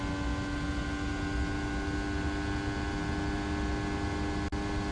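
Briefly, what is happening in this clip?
Formula 1 car engine holding a steady high note, its pitch sinking only slightly, as at near-constant revs.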